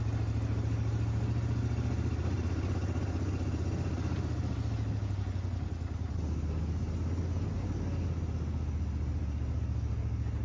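Gator Tail surface-drive mud motor on a crawfish skiff running steadily under way, a loud low engine drone; the engine note drops slightly about halfway through.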